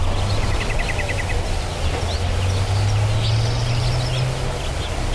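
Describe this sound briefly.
Outdoor ambience.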